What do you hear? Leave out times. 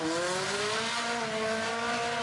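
Toyota Vios Challenge racecar's four-cylinder engine held at high revs, its pitch bouncing up and down, while the tyres spin and squeal in a smoky burnout.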